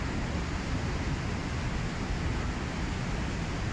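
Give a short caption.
Vernal Fall's water plunging onto the rocks below: a loud, steady, dense rush.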